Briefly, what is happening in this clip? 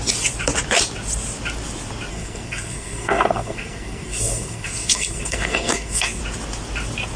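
Tarot cards being handled and turned over one at a time: faint scattered clicks and short rubs of card against card.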